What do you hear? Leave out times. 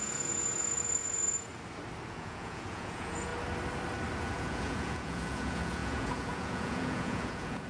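City transit bus engine running, its pitch gliding up and down as the bus moves and pulls away, over steady street traffic noise.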